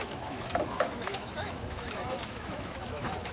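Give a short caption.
Voices of onlookers talking over one another with no single clear speaker, mixed with scattered sharp clacks and clanks of armour, shields and weapons as the armoured fighters move about.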